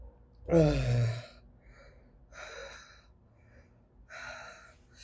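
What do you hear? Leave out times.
A woman breathing hard through the mouth against the burn of Carolina Reaper peppers.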